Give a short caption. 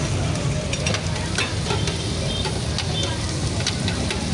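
Pork sisig sizzling on a hot black sizzling plate over a gas burner while a metal spoon stirs and scrapes it, mixing in the egg, with frequent small clinks of the spoon against the plate.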